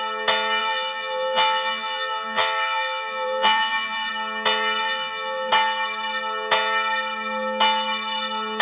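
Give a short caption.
Large church bell swinging in its steel bell frame.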